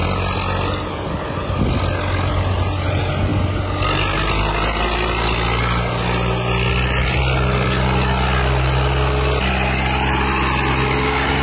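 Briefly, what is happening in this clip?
Swaraj 855 FE tractor's three-cylinder diesel engine running hard under heavy load, hauling an overloaded trolley.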